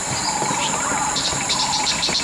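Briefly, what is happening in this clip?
Insects buzzing steadily in the roadside forest, with scattered bird calls.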